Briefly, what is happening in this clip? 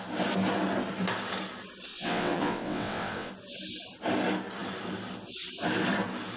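Sewer inspection camera's push cable being fed by hand down a plastic sewer line: irregular knocks, clicks and scraping as the cable and camera head rub along the pipe, over a steady low hum.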